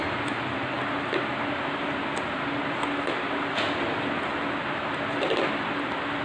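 Steady background hiss with a faint hum, and a few light taps as a paint-dipped tree-twig stamp is dabbed onto paper, a quick cluster of them near the end.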